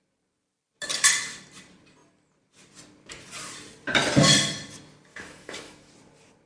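Porcelain bowls and a metal spoon clinking and knocking on a metal serving tray, in several separate strikes with short ringing, the loudest about four and a half seconds in.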